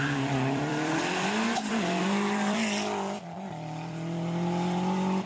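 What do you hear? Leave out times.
Fiat Uno Abarth slalom car's engine revving up and falling back again and again as it weaves through cone chicanes, growing louder as it approaches, with a few sharp cracks.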